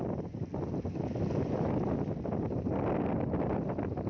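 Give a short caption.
Small sea waves washing and splashing over a shallow, seaweed-covered rocky shore in a steady, rolling wash, with wind buffeting the microphone.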